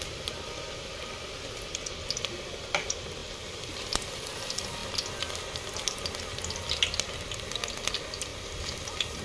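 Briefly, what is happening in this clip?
Gram-flour and onion pakoras deep-frying in hot oil.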